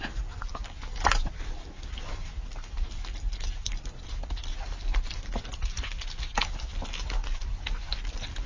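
Braised pork knuckle being pulled apart by gloved hands: wet, sticky tearing and squelching of skin and meat, with irregular sharp smacking clicks.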